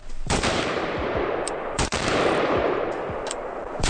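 Three rifle shots from an AR-15 style rifle, about a second and a half to two seconds apart, each followed by a long rolling echo that fades out.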